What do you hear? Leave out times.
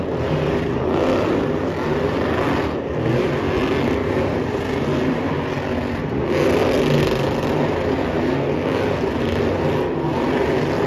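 Pickup truck engines revving hard during burnouts, the pitch rising and falling in repeated pulls over the hiss of spinning tyres.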